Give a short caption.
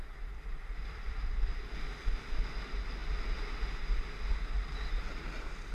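Wind buffeting a helmet-mounted action camera's microphone, with a steady hiss of snow scraping under the rider during a fast descent of a groomed ski run.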